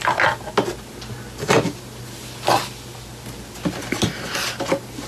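Hard resin model-kit parts being handled and set down on a table: a run of light knocks and clatters, a few at the start, then single ones and a quick cluster near the end.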